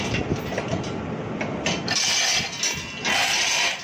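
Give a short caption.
Hand metalworking on steel at a bench: a quick run of clinking taps.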